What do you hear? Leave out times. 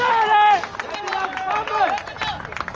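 Men shouting on a football pitch during play.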